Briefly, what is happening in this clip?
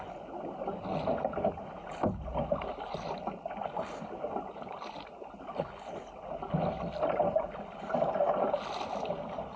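Water rushing and sloshing along the hull of a Stealth 475 fishing ski paddled through sea chop.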